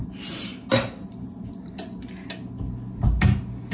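Light kitchen clatter of dishes being handled: a sharp knock about a second in and a couple of dull thuds near the end.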